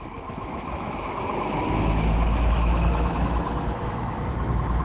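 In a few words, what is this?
diesel train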